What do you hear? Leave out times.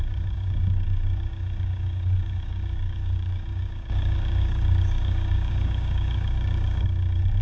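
A car driving, heard from inside the cabin.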